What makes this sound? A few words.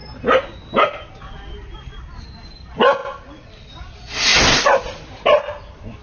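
skyrocket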